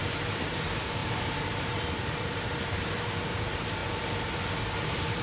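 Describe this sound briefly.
Steady rushing noise with a constant hum at two steady pitches underneath, unchanging throughout.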